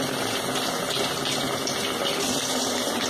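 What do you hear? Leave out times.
A bread roll deep-frying in hot oil.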